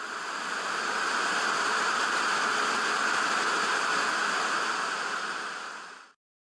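Television static hiss: a steady rushing noise with no pitch that swells up over the first second or so, then cuts off suddenly a little after six seconds.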